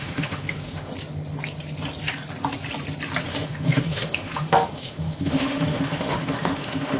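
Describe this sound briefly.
Kitchen tap water running into a stainless steel sink while raw shrimp are rinsed by hand, with small clicks and knocks from utensils against the strainer and sink.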